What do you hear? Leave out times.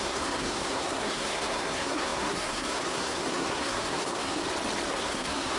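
Steady running water of a stream.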